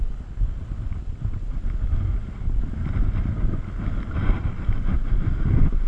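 Wind buffeting a body-mounted action camera's microphone in uneven gusts, with brushing and rubbing from the wearer's gear and rifle sling.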